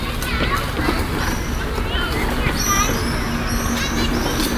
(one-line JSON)
{"title": "cologne, oberlaender wall, kita", "date": "2008-06-20 14:19:00", "description": "soundmap nrw/ sound in public spaces - in & outdoor nearfield recordings", "latitude": "50.92", "longitude": "6.97", "altitude": "52", "timezone": "Europe/Berlin"}